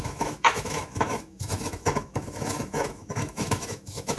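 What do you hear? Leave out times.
Stone pestle grinding coarse salt and dried spices in a volcanic-stone molcajete.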